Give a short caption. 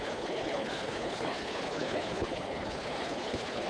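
Sea surf washing steadily onto a sandy beach, with a few soft thumps.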